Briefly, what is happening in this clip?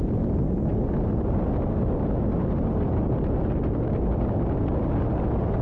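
Steady wind rumble on the microphone over road noise from a moving vehicle.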